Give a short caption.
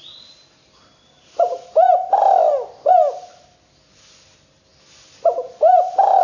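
A spotted dove cooing.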